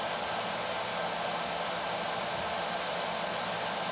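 Steady whooshing of the Anycubic Kobra 2 Neo's printhead cooling fans, running because the nozzle is hot.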